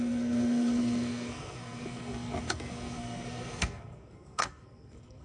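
Lennox condenser fan motor running noisily with a steady hum and air rush, turning backwards (in reverse). The sound drops in level about one and a half seconds in, and again about three and a half seconds in after a sharp click.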